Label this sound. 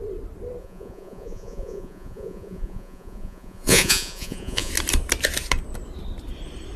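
air rifle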